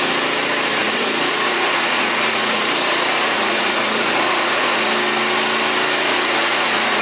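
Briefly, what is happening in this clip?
Predator 8750 inverter generator's gasoline engine running steadily just after its first start, with the choke pulled out and the economy mode switched off. Its pitch wavers a little now and then before settling again.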